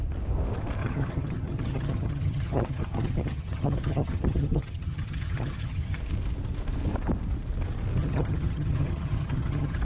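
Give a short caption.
Heavy wind rush buffeting a helmet camera's microphone as a mountain bike descends a rough dirt trail, with frequent rattles and knocks from the bike going over bumps.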